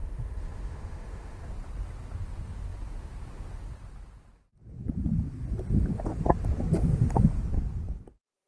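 Muffled, rumbling water sloshing and rushing around a camera held under the surface beside a moving kayak, with scattered knocks and clicks. It drops out briefly about four seconds in, comes back louder, and cuts off about a second before the end.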